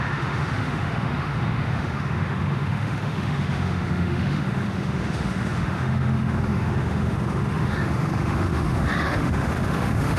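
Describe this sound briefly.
Mini bike's small engine running at a distance, coming and going slightly.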